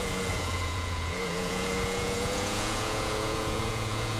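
Yamaha MT-09's three-cylinder engine running through its stock exhaust while being ridden, heard from the rider's seat. The engine note climbs gently from about one and a half seconds in as the bike picks up speed.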